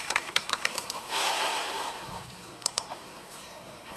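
Typing on a computer keyboard: a quick run of key clicks in the first second, a brief soft rustle, then a few more keystrokes about three seconds in.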